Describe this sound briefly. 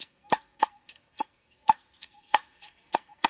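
Cleaver chopping through a pile of sliced lemongrass and garlic on a wooden board.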